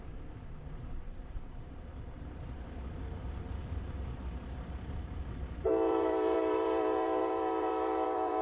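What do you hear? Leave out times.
Locomotive air horn of a Norfolk Southern GE AC44C6M sounding two long blasts, a chord of several steady tones, as the train approaches a grade crossing.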